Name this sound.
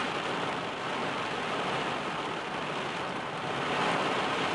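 rain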